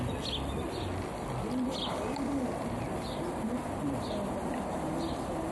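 Birds calling in the background: short, low rising-and-falling notes repeating every half second or so, with a few faint higher chirps, over a steady hiss.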